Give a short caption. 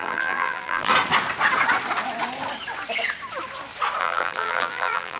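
A large flock of free-range chickens clucking, with many short, overlapping calls from several birds at once.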